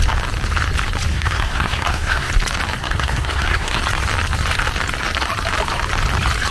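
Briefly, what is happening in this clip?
Steady splashing, trickling water noise, a continuous pattering hiss.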